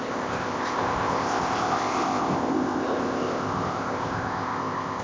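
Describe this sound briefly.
Street traffic.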